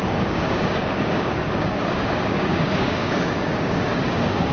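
Peter Witt-type tram running along street track, approaching: a steady noise of wheels on rails mixed with road traffic.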